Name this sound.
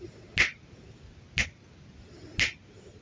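finger snap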